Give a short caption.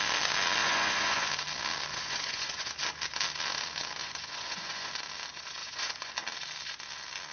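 MIG welding arc from a Miller Millermatic 255 laying a bead on a cracked steel mud flap bracket.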